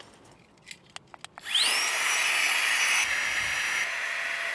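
A few handling clicks, then a small electric air pump switches on about one and a half seconds in: a quick rising whine as the motor spins up, then a steady high whine over a rush of air. The level steps down slightly a couple of times as it keeps running.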